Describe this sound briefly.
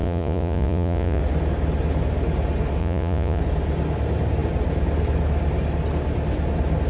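An engine running steadily at a constant low speed: a loud, deep, even drone that does not rev up or down.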